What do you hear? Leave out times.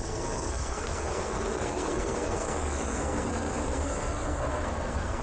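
Model train rolling past: the motor of a 1978 Tyco E7 locomotive's Power Torque drive whirring and the freight cars' wheels running on the track.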